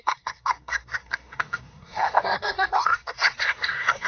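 A man's loud, hysterical laughter. For about two seconds it comes as a rapid run of short laughs, then turns into high squealing cries that rise and fall in pitch.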